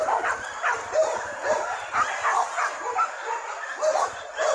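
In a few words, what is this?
dog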